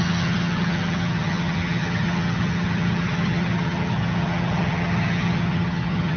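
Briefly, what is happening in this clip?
A vehicle engine idling steadily close by, a low hum with a fast, even pulse.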